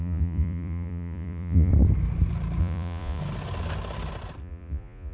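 Sewing machine's electric motor running with a steady hum, with a short heavy knock about one and a half seconds in; the motor cuts off suddenly about four and a half seconds in.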